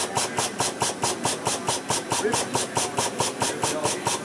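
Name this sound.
industrial machinery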